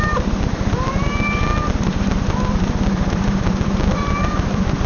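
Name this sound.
cat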